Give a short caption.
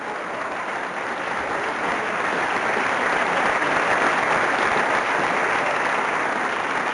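Audience applauding.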